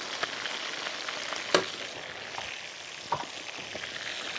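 Minced meat and coloured bell peppers sizzling as they fry in a pan while being stirred, with three sharp clacks of the spoon against the pan, the loudest about one and a half seconds in. The meat filling is close to done.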